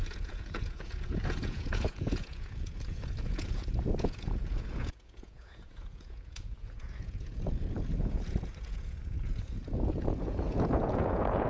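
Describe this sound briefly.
Wind rumbling over the microphone while a Specialized Demo 8 downhill mountain bike runs down a dirt trail, its tyres crunching over dirt and rocks and the bike rattling and knocking over bumps.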